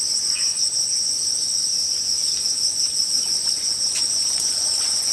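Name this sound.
insects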